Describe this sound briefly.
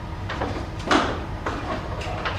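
Darts striking a dartboard mounted on a wooden board: three sharp thuds.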